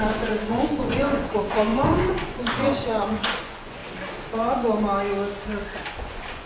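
A woman speaking in Latvian, giving a talk, with a short pause of about a second near the middle.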